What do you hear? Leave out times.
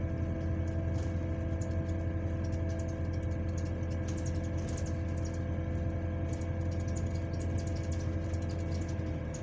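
Bus interior with a steady, multi-tone whine from a fan.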